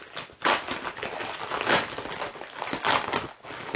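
Shipping package being torn open and its wrapping crinkled, with three louder rustles about a second apart.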